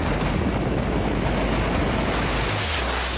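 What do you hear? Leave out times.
Wind rushing over the microphone while riding a Honda CRF250L's single-cylinder engine along a wet road, with a low steady engine hum and tyre hiss beneath.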